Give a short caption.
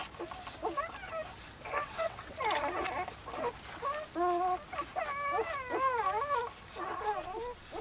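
Newborn Iberian wolf pups whimpering and squeaking.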